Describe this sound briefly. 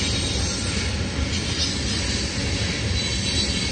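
Loaded tank cars of a freight train rolling past: a continuous rumble and rattle of steel wheels on rail that swells and fades gently as the cars go by, with thin steady high-pitched tones above it.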